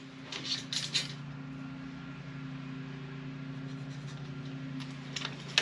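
Steady low hum of workshop equipment, with short scraping and clicking sounds of a tape measure being pulled out and used about half a second in and again near the end. The sound cuts off suddenly just before the end.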